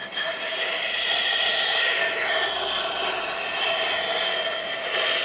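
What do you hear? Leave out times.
Steel broad axe blade being ground on a treadle-powered water grindstone: a steady scraping hiss of metal on wet stone.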